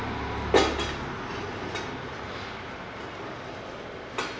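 Thin aluminum sheet-metal sign pieces handled and fitted together by hand: a sharp metal click just under a second in and a fainter one near the end, over a low hum in the first second or so.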